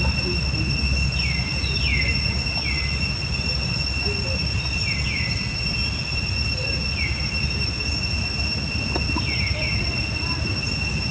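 Insects droning steadily on one high tone, with short downward-sliding chirps every second or two over a low rumble.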